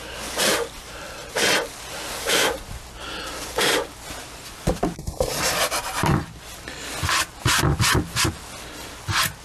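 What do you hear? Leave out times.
Sanding dust being cleared off a foam-board scenery piece by hand.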